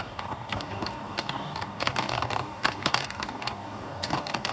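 Handling noise of a phone camera being taken down and re-aimed at a work table: a run of irregular small clicks and knocks with some rubbing.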